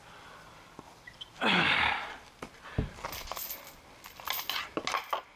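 A hurling goalkeeper's wooden hurley and the sliotar being handled while he takes the ball out of the net: a loud falling whoosh about one and a half seconds in, a thump a second later, then a quick run of sharp knocks and clicks.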